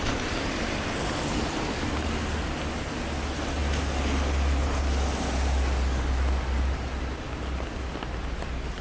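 Tyres hissing on a rain-soaked road as a van drives past, with a low rumble that is strongest in the middle and fades away, over steady rain. A few light clicks come near the end.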